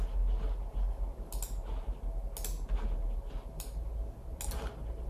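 Clicks from a computer being operated, about half a dozen spaced roughly a second apart, over a faint low hum.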